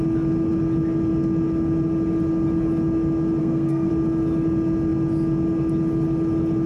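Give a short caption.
Steady cabin noise inside an Airbus A320 on the ground with its engines at idle: a constant hum carrying one strong steady tone.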